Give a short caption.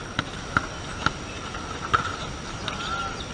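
A volleyball being struck and bouncing on a concrete court during play: a series of irregular sharp slaps and thuds, about seven of them.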